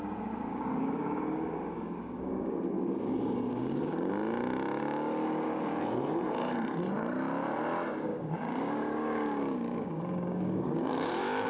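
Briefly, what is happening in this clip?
Car engine revved hard over and over.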